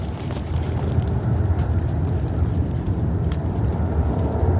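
Wind on the microphone in a steady low rumble, with a couple of faint ticks.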